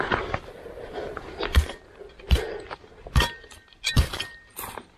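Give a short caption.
A small shovel scraping and crunching through leaf litter and soil.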